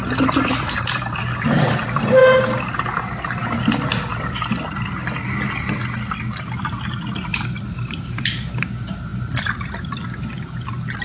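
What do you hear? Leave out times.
Root beer being poured through a funnel into a brown glass bottle, liquid trickling and dripping as the bottle fills, over a steady low hum.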